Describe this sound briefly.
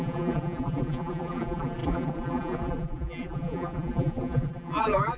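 Steady road and engine noise inside the cabin of a car cruising at highway speed.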